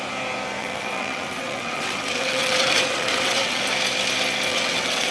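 Hydrovac (hydro-excavation) truck running its industrial vacuum, a steady mechanical drone. Gravel and debris rattle up the suction pipe, growing louder and harsher from about two seconds in.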